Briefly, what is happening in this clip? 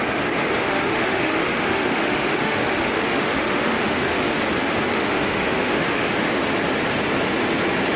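Mountain debris flow (mudflow) of rocks, mud and water surging down a scree channel: a steady, loud rushing noise of churning water and tumbling stones.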